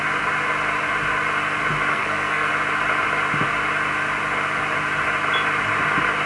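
Steady hiss from a Team Lancaster UK FM CB radio's speaker, with a faint low hum underneath, while the receiver's first IF transformer is being tuned during alignment.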